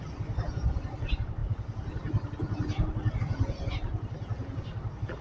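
Motorcycle engine and road rumble heard from the rider's own bike as it follows a heavy lowbed truck at low speed: a steady, pulsing low rumble with a few faint short hisses.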